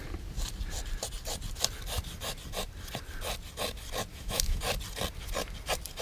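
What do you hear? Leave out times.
A knife blade shaving thin curls down a cedar stick to make a feather stick.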